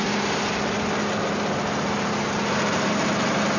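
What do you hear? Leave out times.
Cummins 6B inline six-cylinder diesel engine of a 100 kW generator set running loud and steady at constant speed while the set carries an electrical load of about 120 A.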